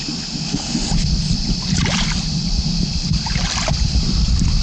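Handling noise: a low rumble with scuffs and knocks as the camera is carried across a mud bank, growing louder from about a second in, over a steady high hiss.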